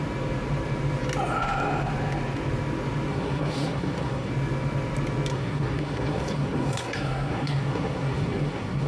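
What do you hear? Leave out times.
A steady low hum.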